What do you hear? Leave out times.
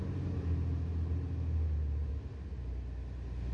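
Road vehicle running: a steady low rumble.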